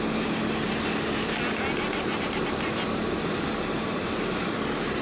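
Steady rushing hiss of water spraying from a hose, fed by a motor pump, with a steady pump hum underneath that cuts off near the end.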